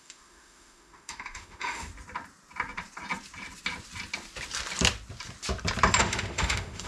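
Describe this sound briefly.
Small metal parts clicking and being handled.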